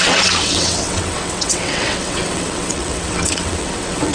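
Kitchen sink tap running, then turned off about half a second in; after that only a few faint small clicks and a brief burst of noise near the end.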